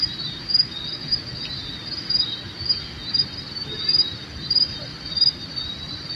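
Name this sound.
cricket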